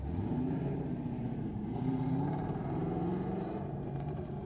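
Car engine revving and accelerating, its pitch climbing and dropping a few times, loudest in the middle.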